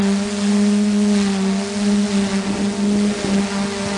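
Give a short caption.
Multirotor drone's electric motors and propellers humming steadily as heard from its onboard camera, the pitch wavering a little with throttle.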